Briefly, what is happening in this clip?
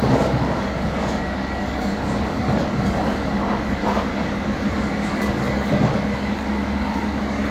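1996 Tube stock train heard from inside the car at speed: steady wheel and track rumble under a constant traction-motor whine.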